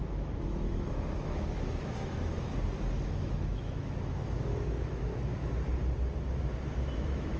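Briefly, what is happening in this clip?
Steady road noise from a motorcycle ridden slowly in traffic: its engine running, wind rumbling on the microphone, and other vehicles passing.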